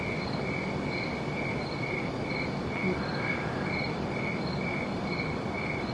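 A cricket chirping steadily, about two short high-pitched chirps a second, over a faint hiss.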